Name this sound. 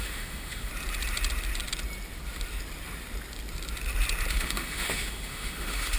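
wind and waves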